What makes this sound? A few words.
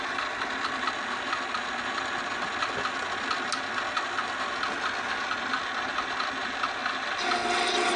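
lathe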